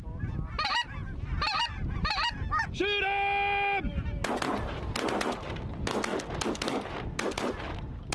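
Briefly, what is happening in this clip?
Snow goose honking.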